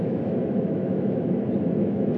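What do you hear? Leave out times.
Forced-air shop heater running with a steady, even roar.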